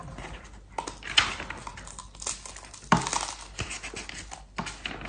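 Light handling noises: scattered rustling and crinkling with small clicks and knocks, the sharpest about three seconds in.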